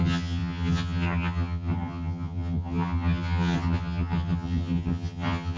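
Hands working a stiff plug into the VHF radio's extension speaker socket behind the panel: irregular small clicks, taps and scrapes with low bumps.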